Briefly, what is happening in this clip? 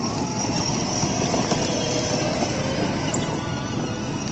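Battery-powered ride-on toy car driving, a steady rumble of its motor and plastic wheels on rough stone paving.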